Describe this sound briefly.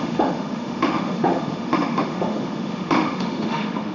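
A black slotted spatula scraping and knocking against a large nonstick frying pan as chicken and vegetables are stirred and tossed.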